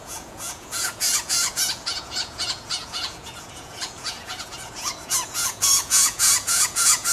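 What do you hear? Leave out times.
Northern flicker nestlings begging.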